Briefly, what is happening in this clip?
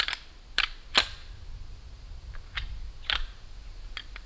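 Irregular sharp clicks and ticks scattered through.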